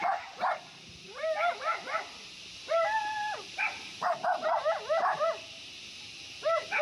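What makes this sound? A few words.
dog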